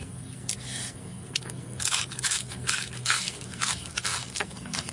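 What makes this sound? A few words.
eating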